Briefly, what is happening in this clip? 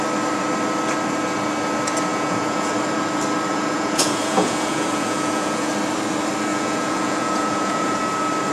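Okuma LB 200-6 CNC lathe running, with a steady machine hum and several whining tones as its turret moves. A few sharp clicks and knocks come through it.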